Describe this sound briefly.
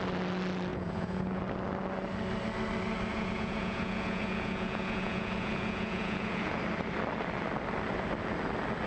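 DJI Phantom quadcopter's motors and propellers buzzing loudly in flight, heard close up from the camera on board; the low motor tone steps up and down in pitch now and then as the drone manoeuvres.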